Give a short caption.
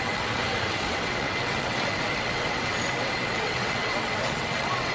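San Francisco cable car street noise: a steady rumbling clatter with a thin, steady high whine through the first two-thirds.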